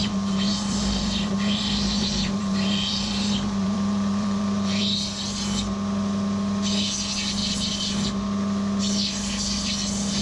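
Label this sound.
grinding wheel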